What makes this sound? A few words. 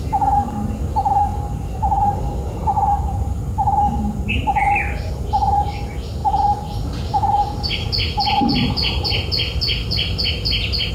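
bird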